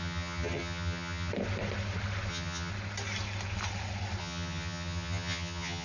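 Metal spatula stirring and scraping vegetables in a kadhai: a few sharp knocks about a second and one and a half seconds in, then lighter scrapes, over a steady low hum and faint sizzle of the vegetables frying.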